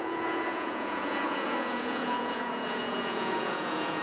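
Airbus A380's four Rolls-Royce Trent 900 turbofans at climb power as the airliner passes overhead after takeoff. A loud, steady jet noise is carried with whining fan tones, and some of its lower tones slowly drop in pitch as it moves away.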